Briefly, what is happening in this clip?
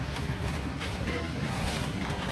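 Heavy diesel machinery running steadily with a deep, even hum.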